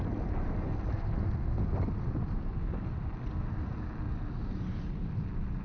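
Steady wind buffeting on the microphone, with road rumble, while riding an electric scooter.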